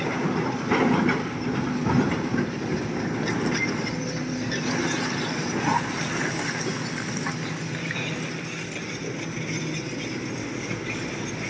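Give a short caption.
SANY SY225C crawler excavator's diesel engine running steadily under load while its bucket digs and scrapes through broken rock.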